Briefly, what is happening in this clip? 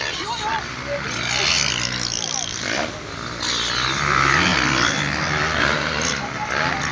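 Motocross dirt bike engines revving hard and passing on the track, swelling loud and fading several times, over people talking in the crowd.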